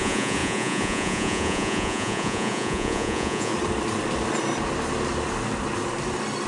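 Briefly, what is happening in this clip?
Lockwood Aircam's twin engines and propellers running steadily.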